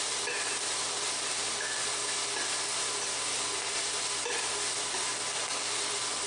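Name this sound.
stir-fry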